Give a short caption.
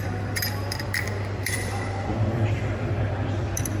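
Sharp metallic clicks and clinks of a multi-axis trainer's four-point safety harness buckles and fittings being fastened, about eight in all.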